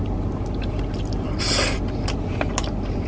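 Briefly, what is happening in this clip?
Close-up chewing of a poke bowl of rice, cucumber and avocado: soft crunches and wet mouth clicks.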